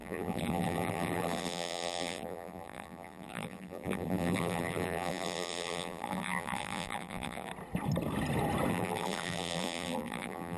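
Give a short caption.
Scuba diver breathing through a regulator underwater.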